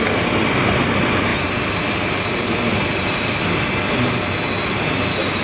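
Steady mechanical whirring with a thin high whine that comes in about one and a half seconds in, from the student-built gantry robot's small electric drive motor moving its gripper carriage along the rail.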